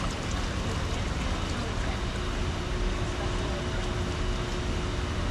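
Steady low rumble and hiss of a ride boat gliding along its water channel.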